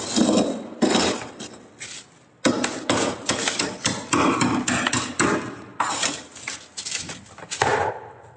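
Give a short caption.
Metal spoon scraping and chipping thick frost build-up inside a freezer, stroke after stroke.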